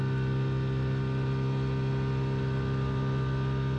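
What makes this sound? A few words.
outboard motor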